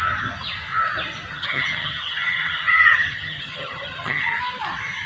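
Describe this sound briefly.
Crows cawing repeatedly.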